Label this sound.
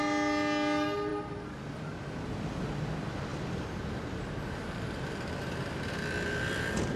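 locomotive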